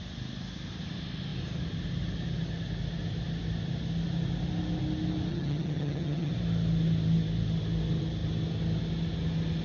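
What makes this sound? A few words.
vehicle engine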